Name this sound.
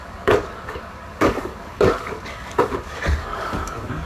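ball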